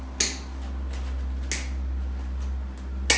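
Wire cutters snipping through the wire stems of artificial flowers: three sharp snips about a second and a half apart, over a steady low hum.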